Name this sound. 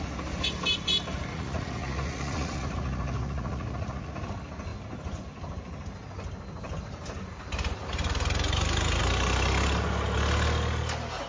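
diesel engine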